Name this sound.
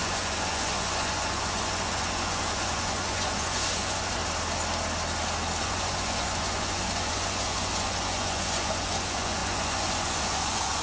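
tractor thresher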